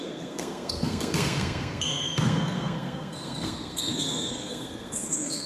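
Volleyball being struck during a rally on an indoor court, with sharp smacks of the ball and short high squeaks of sports shoes on the hall floor, echoing in the gym. The loudest smack comes about 2.5 s in.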